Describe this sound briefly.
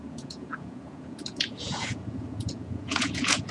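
Computer keyboard and mouse clicking.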